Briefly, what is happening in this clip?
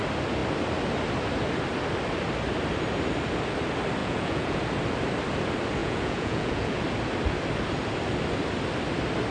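River water spilling over a long, low weir: a steady, even noise that does not change.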